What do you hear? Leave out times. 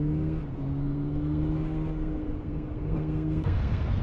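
Motorcycle engine accelerating.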